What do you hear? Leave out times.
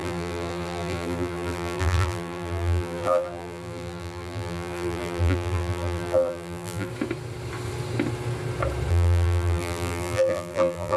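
Chopped onions frying in hot oil in a pan, over a steady low hum. There are a few single knocks.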